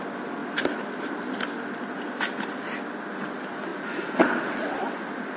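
A cardboard product box being handled and opened: a few light clicks and knocks of the box and lid, the loudest about four and a half seconds in, over a steady background hum.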